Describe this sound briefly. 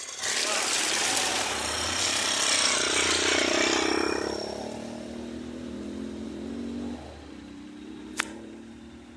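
Motorcycle passing close by on a muddy forest road.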